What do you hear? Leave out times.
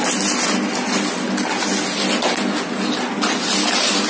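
Fresh green leaves rustling and crackling in irregular bursts as they are folded by hand into a leaf cup.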